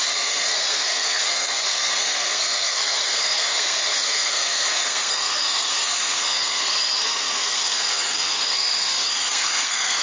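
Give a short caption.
Electric drill running steadily with a buffing pad polishing a plastic headlight lens, a constant high whine over a hiss.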